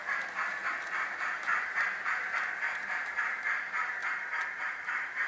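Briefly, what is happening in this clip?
Model train running past on its layout track with a fast rhythmic clatter that fades steadily as it moves away.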